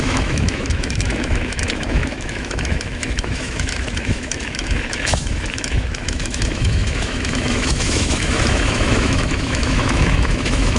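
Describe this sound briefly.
Wind rushing over an action camera's microphone as a Giant Reign enduro mountain bike rides a forest trail at speed, with its tyres rumbling and the bike rattling and knocking over roots and rough ground.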